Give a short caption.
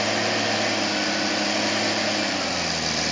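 Claas Xerion tractor's diesel engine running under load as it pulls a rear-mounted tillage implement through ploughed soil.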